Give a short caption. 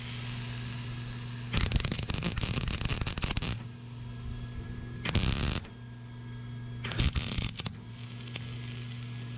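Wire-feed welder arc crackling in a string of short bursts as weld is built up inside a snapped steel pipe-fitting stub in a hydraulic control valve.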